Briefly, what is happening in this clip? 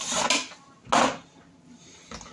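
A blunt kitchen knife scraping and cutting dogfish flesh against a cutting board, in irregular rasping strokes.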